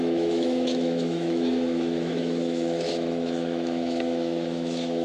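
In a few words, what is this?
tennis ball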